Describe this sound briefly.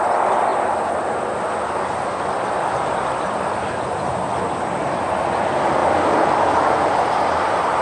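Steady outdoor background noise that swells and fades slowly, with faint scattered high chirps.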